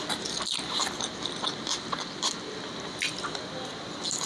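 A person chewing a mouthful of rice close to the microphone: irregular soft wet smacks and clicks of the mouth, about a dozen in a few seconds.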